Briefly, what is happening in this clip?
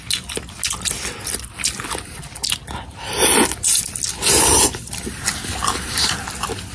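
A person eating instant cup noodles close to the microphone: wet chewing and mouth clicks throughout.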